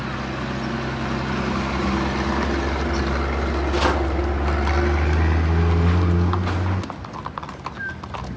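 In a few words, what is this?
horse hooves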